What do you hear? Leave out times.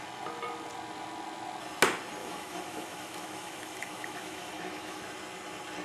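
KitchenAid tilt-head stand mixer running steadily at low speed, beating eggs into creamed sugar and oil.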